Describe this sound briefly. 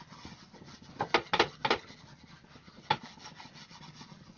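Half an onion rubbed over a lightly oiled, warm nonstick dosa tawa: a soft rubbing with several short scraping strokes at irregular intervals.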